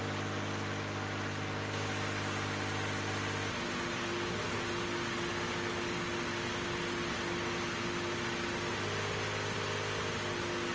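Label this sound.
car engine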